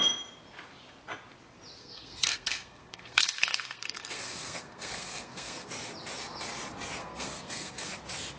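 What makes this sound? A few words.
spray can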